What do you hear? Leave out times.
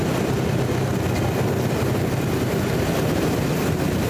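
Motorcycle engine running steadily while riding along at road speed.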